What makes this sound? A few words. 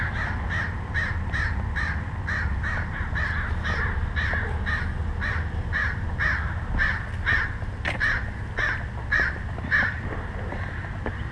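bird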